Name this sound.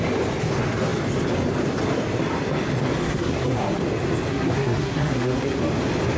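freight train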